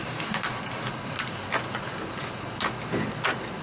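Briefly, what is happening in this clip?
Irregular light clicks and taps of fingers pressing a bent aluminum screen bezel back against a laptop's lid, the bezel not staying stuck.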